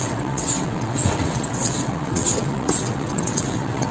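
Hands mixing dry flour in a steel bowl: a soft rubbing with faint, scattered clicks and clinks of bangles and rings.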